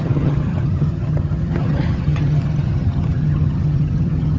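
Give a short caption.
Side-by-side UTV engine running at a steady idle, an even low hum close by with no revving.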